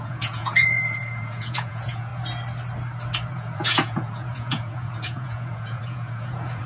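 Eating at a table: scattered sharp clicks and smacks of chewing and of fingers and food against ceramic plates, with one clink about a second in that rings briefly. A steady low hum runs underneath.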